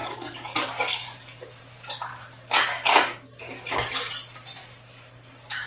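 Foil trading-card pack wrappers being ripped open and crinkled by hand: an irregular string of short tearing and rustling bursts, the loudest about two and a half seconds in.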